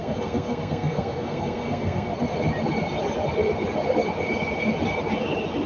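CTA Red Line rapid-transit train running on the elevated track: steady wheel-on-rail rumble and rattle heard from inside the car, with a faint high-pitched whine over it that steps higher about five seconds in.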